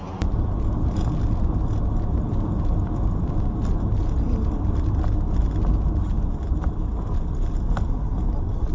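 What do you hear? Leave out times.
Vehicle running as heard from inside: a steady engine hum.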